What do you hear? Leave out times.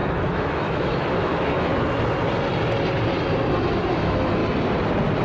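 Boeing 777 freighter's twin GE90 turbofan engines on landing approach: a loud, steady rushing jet roar with a faint whine that slowly falls in pitch as the aircraft passes.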